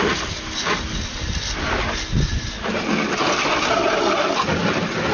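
Water jet from a garden-hose spray nozzle splashing against a car's body and the pavement, a steady rushing spray as the soap foam is rinsed off.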